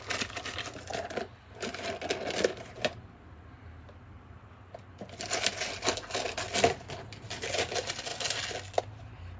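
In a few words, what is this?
glass pieces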